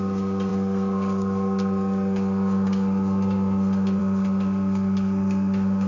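Portable milking machine running: a steady, unchanging hum from its vacuum pump, with the light ticking of the pulsator over it.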